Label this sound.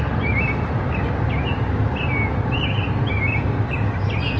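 bird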